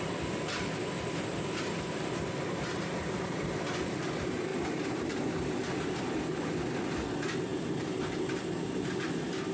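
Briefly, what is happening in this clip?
Candy Grand'O Vita 7 kg front-loading washing machine tumbling a half load in rinse water on a deep-rinse cycle: a steady churning of the turning drum with water sloshing and frequent light clicks.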